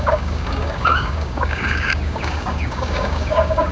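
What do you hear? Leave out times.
Thin bamboo strips rustling and clicking against each other as they are woven by hand.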